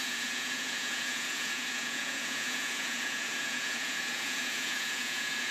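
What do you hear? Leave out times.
Band sawmill running and cutting lengthwise through a large log: a steady machine noise of motor and blade, with a constant high-pitched tone over a lower hum.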